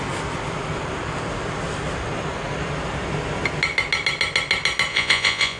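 A metal spoon tapping rapidly against a ceramic dish, about fourteen ringing clinks over two seconds starting a little past the middle, over a steady low room hum.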